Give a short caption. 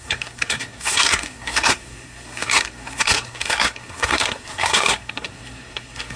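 Scattered light clicks, knocks and jingling of small metal and plastic parts, with a few brief scrapes, as a roof-rack crossbar's fittings are handled and loosened.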